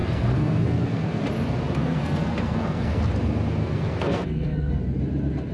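4x4 engine running at crawling speed over rock, with tyres crunching and clicking on stone. About four and a half seconds in the sound changes abruptly: the hiss drops away and the lower engine drone carries on.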